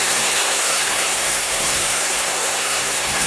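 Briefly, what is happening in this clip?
Large horizontal band sawmill running its blade lengthwise through a big hardwood log.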